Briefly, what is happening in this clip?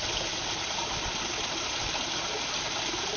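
Steady running, trickling water of a koi pond.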